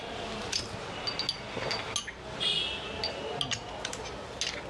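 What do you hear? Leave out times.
Steel socket-wrench extension bar and socket clinking and clicking as the pieces are fitted together to lengthen the bar.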